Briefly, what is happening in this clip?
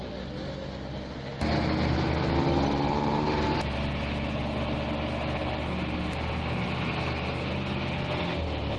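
Jeepney's diesel engine running under way, heard from inside at the open rear with road noise.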